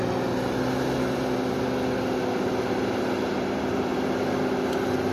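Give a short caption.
Diesel engine of a small tractor running steadily under heavy load as it tows a combine harvester by a cable, straining hard enough to lift its front wheels.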